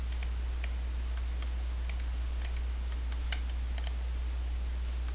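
Computer mouse clicking: a dozen or so faint, irregularly spaced clicks as faces are picked on screen, over a steady low hum.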